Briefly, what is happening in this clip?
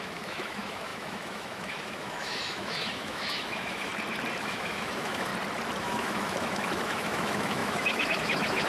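Creek water rushing over rocks in a steady wash, growing slightly louder, with a few short high chirps and trills over it.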